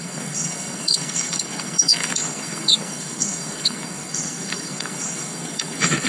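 Outdoor ambience with insects buzzing in short, repeated high-pitched bursts and a few brief, falling bird chirps. A couple of sharp light clicks come near the end.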